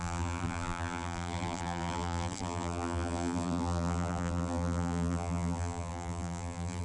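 Wind buffeting the microphone: a steady low rumble with a couple of faint clicks.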